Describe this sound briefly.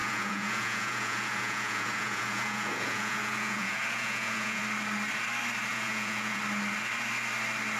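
Arno Power Max 1000 countertop blender running continuously, blending raw carrots with eggs and oil into carrot cake batter.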